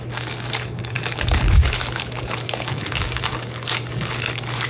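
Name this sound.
plastic bag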